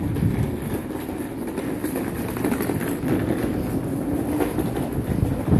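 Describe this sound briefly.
Low rumbling noise of wind buffeting a phone microphone carried at walking pace.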